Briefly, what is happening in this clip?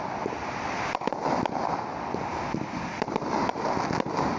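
Consumer fireworks firing in quick succession: a near-continuous string of sharp launch thumps, bursts and pops over a steady hiss.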